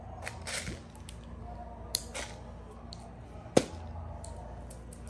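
Airsoft pistol magazine being loaded with BBs by hand, one pellet at a time: irregular sharp clicks and small rattles, the loudest about three and a half seconds in.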